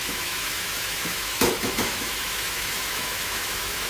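Lardons and mushrooms sizzling steadily in the hot bowl of a Moulinex Cookeo multicooker on its browning setting, with two sharp knocks about a second and a half and two seconds in.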